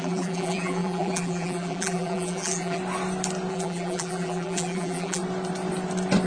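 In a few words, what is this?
toothpicks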